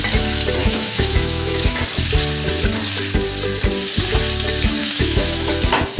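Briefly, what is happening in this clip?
Sliced onions dropped into hot oil with whole spices in a frying pan, sizzling from the moment they land and frying steadily as they are stirred.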